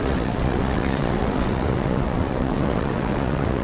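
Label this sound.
ocean surf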